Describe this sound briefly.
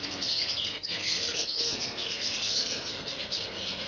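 Dense, unbroken chirping and chattering of many small birds, with a few separate short whistles that sweep up and back down in pitch.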